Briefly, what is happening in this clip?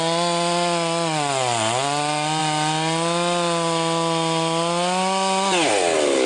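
Large Husqvarna chainsaw cutting through a thick log at full throttle, its engine pitch sagging briefly under load a couple of times.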